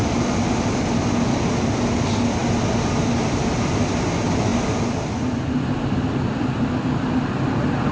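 Cabin running noise of a Guangzhou Metro Line 18 train at about 160 km/h in a tunnel: a steady rumble with a constant low hum. About four and a half seconds in, it gives way to the duller rumble of a train approaching through the tunnel.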